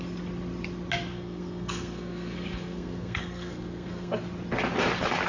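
Wooden chopsticks stirring ramen in a glass pot, knocking lightly against the glass about five times. Near the end a louder, rougher stretch of noise comes in as the noodles are lifted out of the broth.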